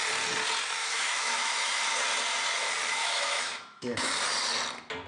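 Power saw with its blade inside a cast-iron radiator's connection, cutting through the seized brass ring that has bonded to the iron. It runs steadily, stops about three and a half seconds in, then starts again in a short run and once more near the end.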